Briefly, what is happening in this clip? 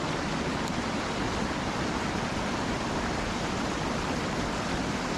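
Fast river water rushing and churning through whitewater, a steady, even roar of flowing water.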